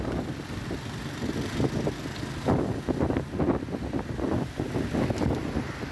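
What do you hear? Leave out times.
Road traffic and engine noise heard from a moving vehicle, with wind buffeting the microphone.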